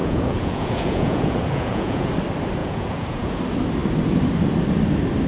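Surf washing onto a beach, with some wind noise on the microphone.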